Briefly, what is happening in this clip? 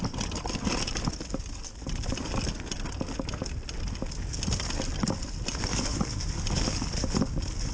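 Mountain bike riding down a rough downhill trail: continuous rumble of the tyres and bike over the ground, with many sharp knocks and rattles from the bike all the way through.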